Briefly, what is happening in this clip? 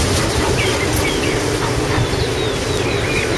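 Dogs moving about on grass, with scattered light clicks and rustles, over faint short high chirps.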